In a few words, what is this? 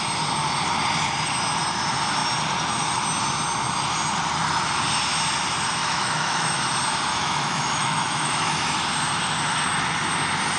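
helicopter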